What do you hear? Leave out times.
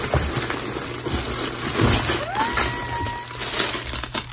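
Paper wrapping and packaging crinkling and rustling as folded clothes are pulled out of a cardboard box.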